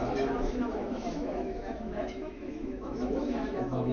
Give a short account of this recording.
restaurant frohsinn, stadlerstr. 2, 8182 hochfelden